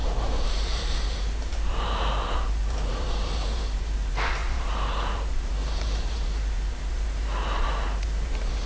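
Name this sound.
breathing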